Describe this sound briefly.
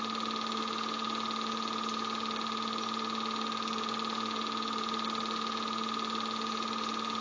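8mm film projector running: a steady, unchanging motor hum with a high whine over it.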